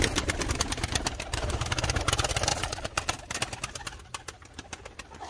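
Domestic pigeons flapping their wings in a wire-mesh loft: a rapid, dense clatter of wingbeats, loudest in the first half and thinning out toward the end.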